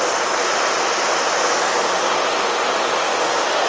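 Handheld hair dryer with a diffuser attachment running steadily on a set of pin curls: an even rush of air.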